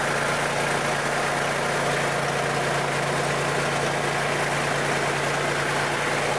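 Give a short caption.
Iseki AT33 tractor's diesel engine idling steadily, its low hum stepping slightly in pitch a few times.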